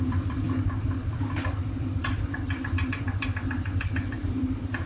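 Flip clock's mechanism clicking faintly: scattered ticks, then a quick run of about seven clicks a second from about two seconds in, over a low steady hum.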